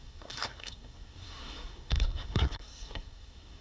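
Two knocks against a kayak about half a second apart, after a few lighter clicks, as the angler handles his catch and tackle in the boat.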